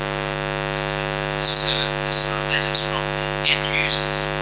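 Steady electrical mains hum with a buzzy stack of overtones. Several short, faint hissy sounds are scattered over it.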